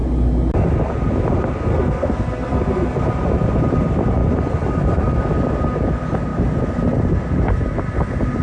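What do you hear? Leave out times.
Wind buffeting the microphone on a crude oil tanker's deck over a steady low hum of the ship's machinery.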